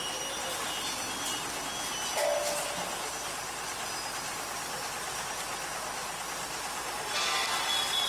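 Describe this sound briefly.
Steady din of street traffic and heavy machinery at a demolition site.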